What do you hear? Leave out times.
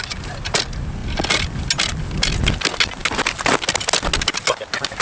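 A steel ice chisel (spud bar) chopping a hole through lake ice by hand.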